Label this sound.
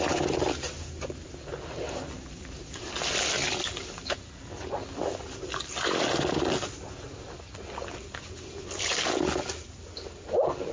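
sponge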